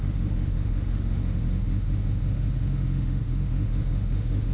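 Kawasaki Ninja ZX-6R's inline-four engine running at a steady speed on the road, heard through its Akrapovič exhaust.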